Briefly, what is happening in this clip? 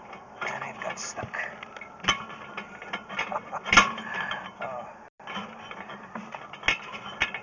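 Irregular clicks and knocks from a sewer inspection camera being worked inside a cast iron drain pipe, over a steady electrical hum.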